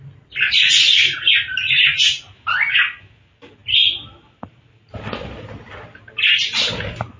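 Caged pet parrots chirping and calling: a loud run of high chirps starting about half a second in, a single short call a little after the middle, then more calls near the end.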